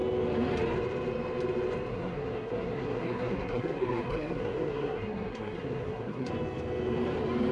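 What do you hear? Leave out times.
Skid steer running its hydraulic power rake attachment, heard from inside the cab: a steady engine hum with a whine over it, sagging slightly in pitch now and then as the machine takes load.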